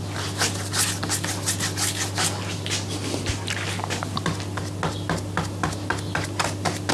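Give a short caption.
Paintbrush stroked across wet watercolour paper.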